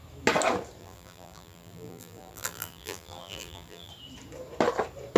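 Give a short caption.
Close-up eating sounds: wet chewing, smacking and slurping of fried noodles, in clusters with short pauses, with an occasional light clink of a fork against the plate.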